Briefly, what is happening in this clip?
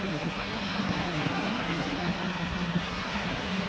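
Surf breaking and washing over a pebble beach, a steady rushing, with wind rumbling on the microphone.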